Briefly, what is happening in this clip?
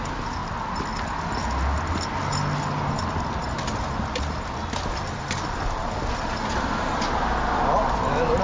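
Street sounds during a walk: a car drives past, over a steady low rumble and scattered small clicks.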